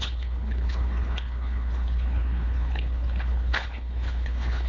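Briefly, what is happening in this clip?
Close-up sounds of someone eating chicken wings: biting, chewing and small crunches with scattered wet mouth clicks, over a steady low hum.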